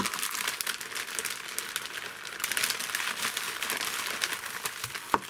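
Clear plastic bag crinkling and crumpling in hands as parts are unwrapped from it, a continuous dense crackle with many sharp snaps.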